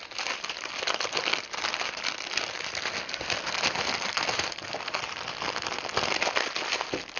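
Clear plastic packaging crinkling and rustling as it is handled, a dense, unbroken stream of small crackles.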